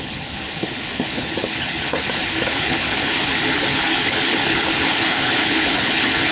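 Metal spoon stirring dry flour mix in a glass bowl, with light, scattered clinks of the spoon against the glass. A faint steady hum and hiss sit underneath.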